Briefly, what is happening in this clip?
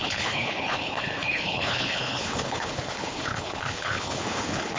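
A dog panting close by.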